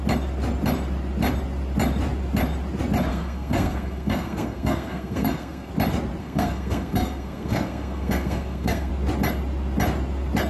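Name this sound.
hydraulic breaker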